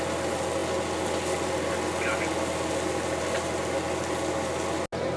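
Heavy truck diesel engine running steadily at idle, a constant low hum with a wash of noise over it. The sound cuts out for an instant near the end.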